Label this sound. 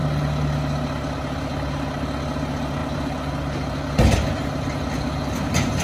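garbage truck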